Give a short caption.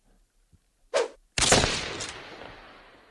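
Speargun fired underwater into a rock crevice.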